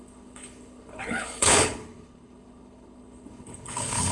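A single sharp knock about one and a half seconds in, a hard item striking in the kitchen, over a faint steady hum. A short rustling noise follows near the end.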